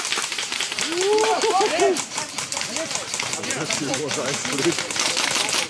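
Airsoft guns firing in rapid clicking runs while players shout to each other.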